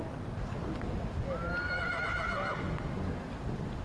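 A horse whinnying once: a quavering call of just over a second that opens on a rising note. It sounds over a steady low rumble.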